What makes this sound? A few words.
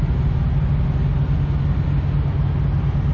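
truck engine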